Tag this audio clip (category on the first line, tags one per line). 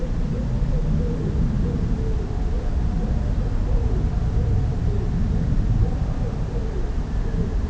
Soundscapes > Nature
weather-data
phenological-recording
natural-soundscape